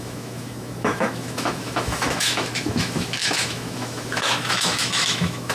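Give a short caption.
Tableware being handled.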